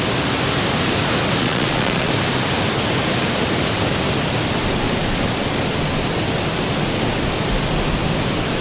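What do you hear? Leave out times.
Steady, even rushing noise with no pitch or rhythm.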